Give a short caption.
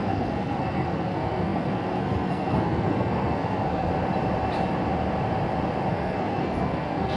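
Nagoya Municipal Subway 3050 series train running steadily at speed through a tunnel: an even rumble of wheels on rail, with a steady whine over it.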